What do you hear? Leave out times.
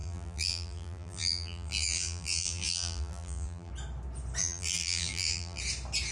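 Lovebirds (Agapornis) calling: a constant stream of short, high-pitched calls in quick succession, with several busier stretches of calling, over a steady low hum.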